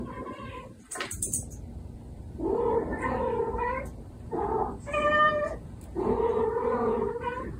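A domestic cat meowing in a string of about five long, drawn-out calls, the fourth higher and clearer than the rest. There is a short burst of rustling about half a second in.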